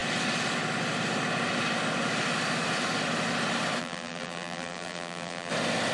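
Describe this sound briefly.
John Deere 9620R four-wheel-drive tractor, with its Cummins 15-litre six-cylinder diesel, running steadily under load while pulling a wide air drill through stubble, along with the drill's rattle over the ground.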